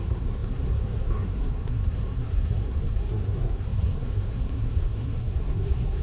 Courcelles, Belgique - Worrisome power station
Worrisome sound of a power station. Surprise at 2:40 mn, and apocalypse beginning at 3:43 mn !
Courcelles, Belgium, 3 June 2018, ~14:00